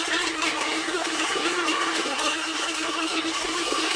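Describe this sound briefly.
Many bells hung on a herd of cattle ringing together without a break as the animals walk and graze.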